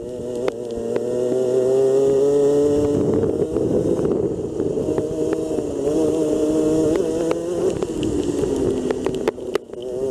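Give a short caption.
Rotax Max 125cc single-cylinder two-stroke kart engine, heard onboard, revving up and falling away again and again as the kart lifts off for corners and accelerates out of them.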